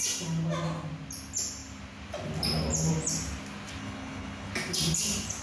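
Baby macaques squeaking: short, high-pitched chirps come in a quick cluster at the start and again near the end, and a few single squeaks in between glide down in pitch.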